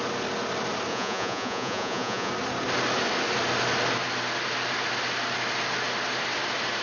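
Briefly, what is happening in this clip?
Plastic film washing-line machinery running steadily: an even mechanical hum carrying several steady tones.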